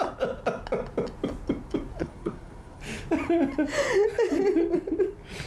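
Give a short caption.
People laughing at a pun.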